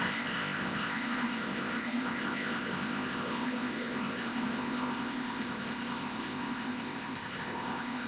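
High-speed countertop blender running steadily at full speed with a steady motor hum, blending almonds, coconut meat and coconut water into a thick purée.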